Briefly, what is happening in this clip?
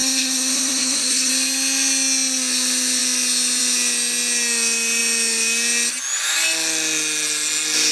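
Rotary tool with a thin abrasive cut-off disc cutting a small carbide plate held in a vise: a steady high motor whine whose pitch drifts lower as the disc bites into the hard metal.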